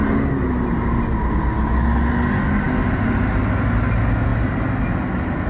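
Wheel loader's diesel engine running while its bucket pushes a mass of hail and slush along the road, under a steady rushing noise.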